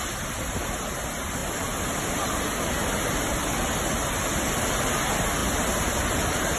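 Muddy floodwater pouring over a rock ledge in a waterfall, a steady rushing of water.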